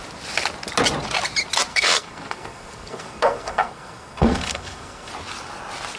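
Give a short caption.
Footsteps crunching through dry fallen leaves.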